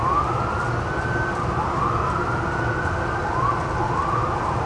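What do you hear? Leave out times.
Emergency vehicle siren wailing.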